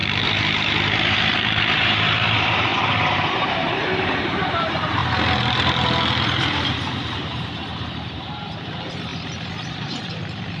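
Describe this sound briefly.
A vehicle engine running steadily.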